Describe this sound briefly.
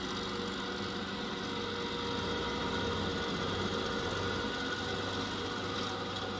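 Vermeer tracked stump grinder's engine running steadily while its cutter wheel works a tree stump.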